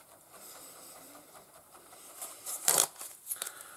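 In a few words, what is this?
hand fan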